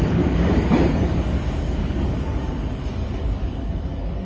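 Running noise inside a Sydney Trains K set double-deck electric train, wheels on rails, growing gradually quieter as the train slows.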